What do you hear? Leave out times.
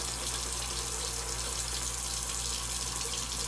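Steady rush of water running from a bathroom tap into the sink.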